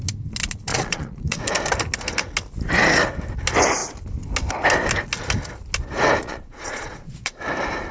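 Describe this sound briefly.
Mountain bike rolling along a dirt singletrack strewn with dry fallen leaves: leaves crackling and rustling under the tyres, with irregular rattles and clatters from the bike over bumps.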